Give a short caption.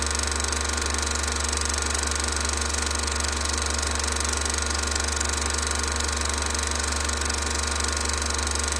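Steady mechanical running noise with a strong low hum that does not change when the picture cuts: a 16mm cine projector running while the silent film is transferred.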